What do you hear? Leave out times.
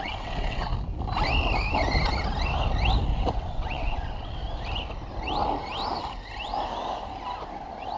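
Electric brushless RC cars running on a dirt track, their motors whining up and down in pitch with the throttle.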